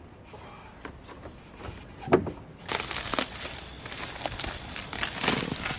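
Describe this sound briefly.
A few light clicks and knocks as a brass fitting is worked onto blue PEX tubing.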